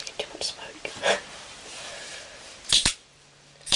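Piezo igniter of a butane jet lighter clicking: a quick pair of sharp clicks about three seconds in and another just before the end, with no flame catching yet.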